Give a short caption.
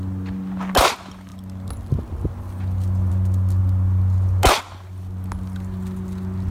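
Three single shots from a semi-automatic handgun.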